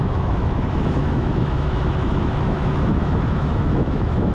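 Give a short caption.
Steady road and traffic noise of a vehicle driving.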